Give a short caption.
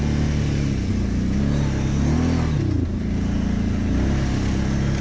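ATV engine running under the rider's throttle, its pitch rising and falling again and again as it speeds up and eases off at low speed, over a steady low rumble.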